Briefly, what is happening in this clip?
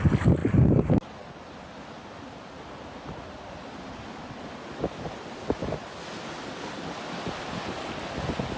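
Muddy floodwater rushing fast in a torrent.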